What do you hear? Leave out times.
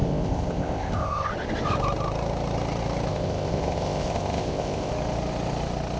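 Racing kart engine running hard on a lap.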